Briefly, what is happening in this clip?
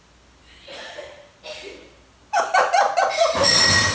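Muffled laughter and breathing from someone with a mouthful of marshmallows.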